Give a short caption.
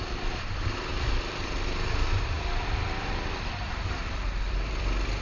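Onboard sound of a racing go-kart.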